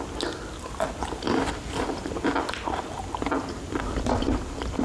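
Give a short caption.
Close-miked chewing and biting of raw shrimp dipped in chili sauce: wet smacking and crunching mouth sounds with frequent sharp clicks, going on steadily.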